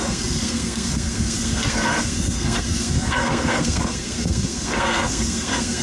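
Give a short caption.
Twin-tip brazing torch burning steadily on a copper line at a filter drier.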